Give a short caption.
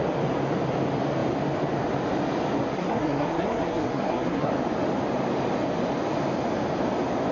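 Row of gas burners firing in an industrial kiln: a loud, steady rushing noise.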